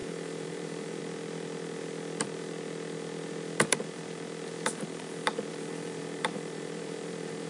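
A steady hum made of several held low tones, with a few short clicks scattered through it, two of them close together about three and a half seconds in.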